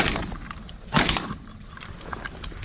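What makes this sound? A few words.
shotgun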